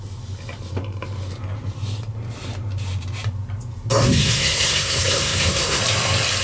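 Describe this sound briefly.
A hot water tap runs into a sink in three spells, each starting and stopping abruptly, as the razor is rinsed. In the quieter stretches between, a Gillette ProGlide Shield five-blade razor scrapes across scalp stubble in short, quick, repeated strokes.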